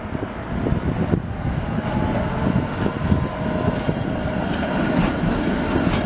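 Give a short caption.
Tram running along street track, wheels clicking over the rails, as a Budapest Tatra T5C5 articulated tram comes up and passes close by.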